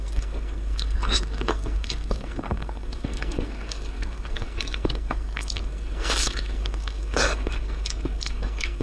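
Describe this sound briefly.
Close-miked eating of soft, ripe durian flesh.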